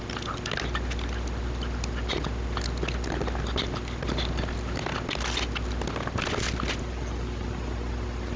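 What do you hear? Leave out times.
Small metal standoffs and screws being fitted by hand to a Raspberry Pi Zero circuit board, giving light, scattered clicks and ticks at irregular intervals.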